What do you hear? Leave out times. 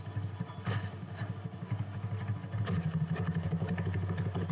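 Brazilian samba bateria drums: a few heavy beats.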